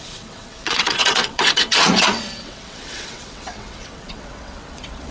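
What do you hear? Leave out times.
Microwave door being opened.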